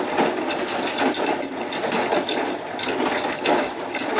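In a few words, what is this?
washing machine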